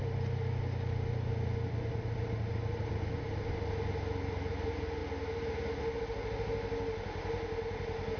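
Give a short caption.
Polaris General XP 1000 side-by-side's engine running under way.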